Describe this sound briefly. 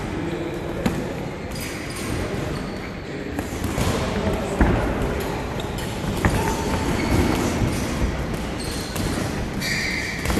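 Boxing sparring in a ring: footsteps shuffling on the canvas with short, scattered sneaker squeaks and irregular thuds of gloved punches landing.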